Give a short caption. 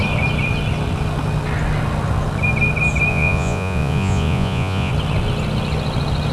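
Springtime field ambience.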